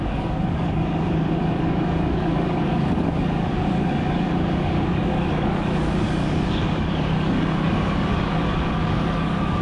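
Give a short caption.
City road traffic heard from a moving vehicle: a steady rumble of engines and tyres.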